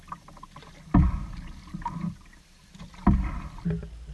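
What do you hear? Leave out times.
Paddle strokes in an open canoe, heard through the hull-mounted camera.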